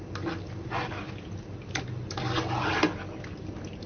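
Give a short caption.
Silicone spatula stirring raw chicken pieces through a wet, oily masala gravy in a nonstick pan: irregular squelching and sloshing, with a few sharp clicks of the spatula against the pan.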